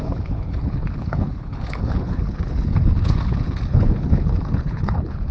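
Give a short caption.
Wind buffeting the microphone of a mountain bike riding down a rough trail, with frequent clicks and knocks as the bike rattles over the ground.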